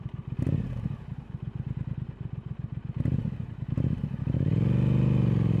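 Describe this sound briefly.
Triumph Speed Twin's parallel-twin engine accelerating through the gears.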